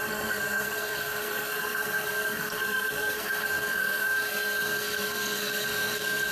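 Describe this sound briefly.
Forte horizontal bandsaw sawing through a 35 mm steel bar.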